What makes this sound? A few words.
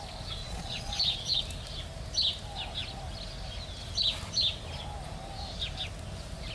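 bird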